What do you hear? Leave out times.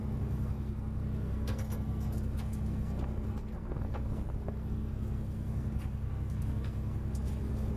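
Fishing trawler's engine and deck machinery running with a steady low drone.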